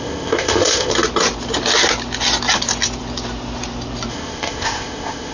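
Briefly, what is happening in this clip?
A figure's cardboard box and plastic packaging being handled and opened by hand: scattered clicks, taps and rustles.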